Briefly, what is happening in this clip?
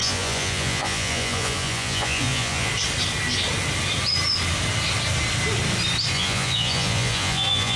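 Small birds chirping: scattered short calls.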